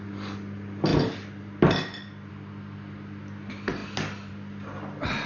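A glass bowl and a metal spoon knocking and clinking as they are handled on a wooden table: a few separate knocks, the sharpest about one and a half seconds in, over a steady low hum.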